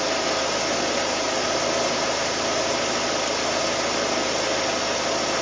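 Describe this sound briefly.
2006 Suzuki Forenza's four-cylinder engine idling steadily at about 790 rpm, a constant hum and hiss. The engine is running smoothly after a cylinder-head replacement for valves bent by a broken timing belt.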